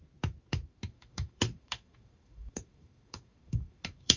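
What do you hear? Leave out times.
LEGO bricks being pressed and snapped together by hand: a run of sharp, irregular plastic clicks.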